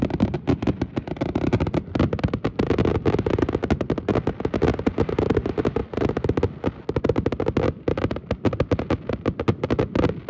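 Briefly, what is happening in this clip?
Dense barrage of aerial fireworks being launched and bursting, with rapid overlapping bangs and hardly a pause.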